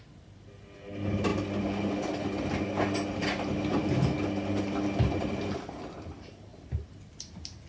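Electra Microelectronic 900 front-loading washing machine turning its chevron drum during a wash, laundry tumbling inside. The drum motor starts with a steady hum about a second in, runs for about four and a half seconds, then stops for the pause between turns; a single thump comes near the end.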